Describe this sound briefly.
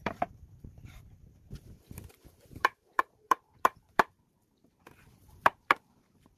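Sharp wooden knocks and taps as palm-wood boards and frame parts are handled and fitted together, including a quick run of about five knocks. A chicken clucks in between.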